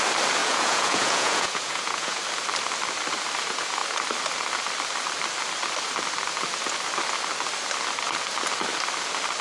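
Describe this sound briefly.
Steady rain falling as a dense hiss.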